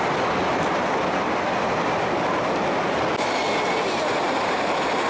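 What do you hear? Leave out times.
Continuous roar of many festival rockets firing at once, a dense hissing rush with no single bangs standing out.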